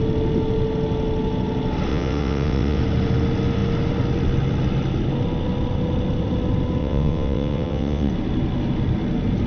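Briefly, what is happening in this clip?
On board a 2005 MAN 18.280 HOCL-NL city bus under way: its MAN D0836 six-cylinder diesel and ZF 6HP502C automatic gearbox run steadily.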